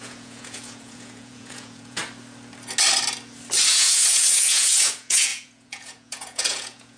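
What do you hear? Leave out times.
Light metal clicks and clinks as a steel workpiece is loosened from a milling-machine vise and handled, over a steady low hum.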